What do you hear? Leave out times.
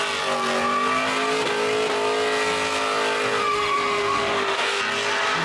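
Pickup truck engine held at high revs during a burnout and donuts, its pitch wavering up and down, with the rear tyres spinning and squealing against the pavement.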